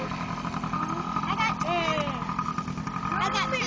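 Engine of a small youth dirt bike running at a steady, even throttle, heard at a distance, with voices talking over it.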